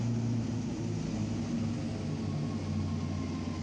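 Pulling tractor's diesel engine running hard under load as it drags the weight sled down the track: a loud, steady, deep engine drone.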